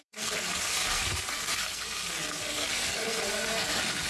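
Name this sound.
frying oil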